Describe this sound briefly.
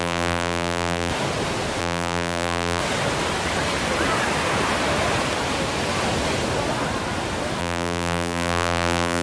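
Surf on a sandy beach.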